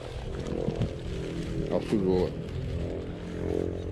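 Men's voices saying a few short, low words over a steady low background rumble.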